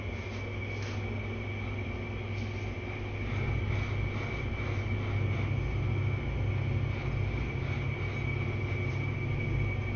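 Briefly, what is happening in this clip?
Corded electric hair clippers buzzing steadily while cutting hair.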